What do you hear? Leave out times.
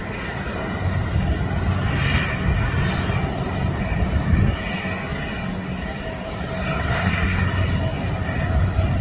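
Jet aircraft engine noise carrying across the airfield as a steady low rumble.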